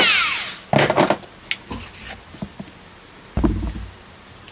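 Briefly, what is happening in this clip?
A power tool cutting through a brass plate, with a high whine over a rough grinding noise.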